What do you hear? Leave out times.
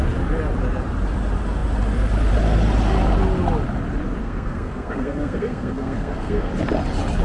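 Street traffic: cars driving over cobblestones, with several passing one after another over a steady low rumble. People's voices can be heard in the street.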